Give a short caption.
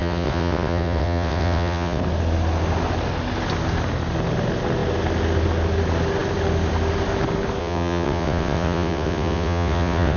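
Motorcycle engine running steadily under way, its pitch rising and falling a little.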